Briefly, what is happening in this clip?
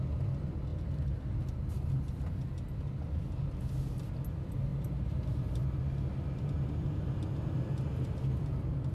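Car engine and road noise heard from inside the cabin while driving, a steady low hum.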